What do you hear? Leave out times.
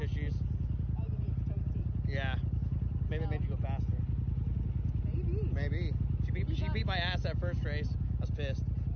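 A UTV engine idling steadily, a loud low even rumble.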